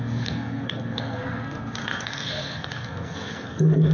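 Ghee melting in a small steel tadka ladle over a gas flame, sizzling faintly with a soft hiss and scattered small pops. Near the end there is a short, louder burst with a sharp knock.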